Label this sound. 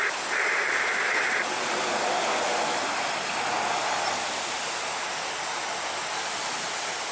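background noise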